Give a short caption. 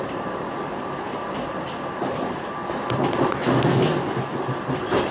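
A SEPTA Silverliner V electric multiple-unit railcar running, heard from inside the passenger car: a steady rumble with a faint steady whine.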